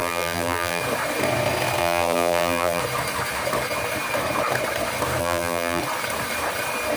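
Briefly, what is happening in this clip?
Electric hand mixer running, its twin beaters whipping a thick cream mixture in a plastic bowl.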